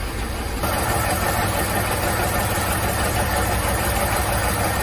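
VW 1.2-litre 6V three-cylinder petrol engine idling at about 740 rpm and running rough, misfiring on cylinder 2. The misfire comes from low compression in that cylinder, which the owner traced to a burnt exhaust valve. The sound steps up about half a second in, when it is heard close up in the engine bay.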